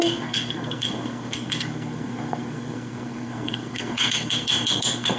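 A baby's plastic rattle toy being shaken and swung: scattered sharp clicks, then a quick run of about a dozen rattling clicks about three and a half seconds in. A baby's long held vocal sound, falling slightly in pitch, ends just after the start.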